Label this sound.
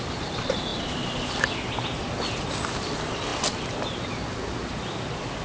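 outdoor ambience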